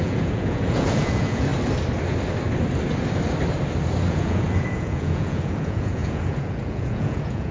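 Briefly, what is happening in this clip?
Autorack cars of a long freight train rolling past close by: a steady rumble of steel wheels on rail.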